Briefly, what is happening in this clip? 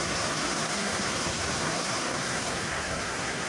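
Small waterfall pouring over rock ledges into a pool: a steady rush of falling water.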